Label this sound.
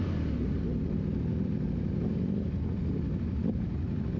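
motorcycle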